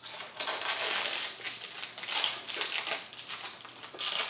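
Clear plastic wrapping on a new headlight crinkling and rustling irregularly as it is handled.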